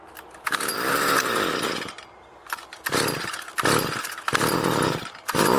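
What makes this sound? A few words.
string trimmer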